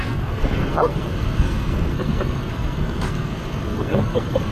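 Wind buffeting the microphone as a low, gusty rumble, with a short rising squeak about a second in and a few brief squeaks near the end.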